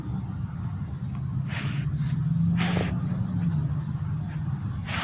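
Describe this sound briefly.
A dog sniffing with its nose down in a freshly dug hole in the dirt.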